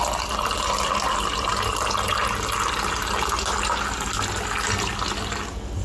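Pumpkin cider running from the tap of a hollowed-out pumpkin keg into a glass, a steady trickle that stops about five and a half seconds in.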